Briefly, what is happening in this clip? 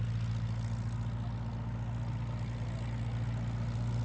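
A Hawker Hurricane's Rolls-Royce Merlin V12 engine runs at low power as the fighter taxis past, a steady low engine note.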